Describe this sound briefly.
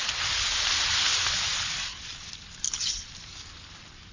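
Long leaves of a tall forage crop rustling and brushing against the phone as it is pushed through the stand.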